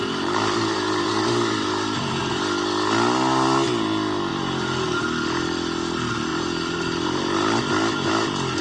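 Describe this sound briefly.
Kayo 125 pit bike's single-cylinder four-stroke engine under way, its pitch rising and falling again and again as the throttle is opened and closed.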